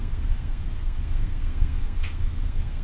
cave, Studenice, Slovenia - summer, words
Poljčane, Slovenia, 2 August 2015